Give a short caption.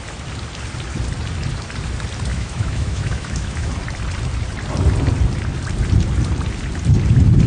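Steady rain with thunder.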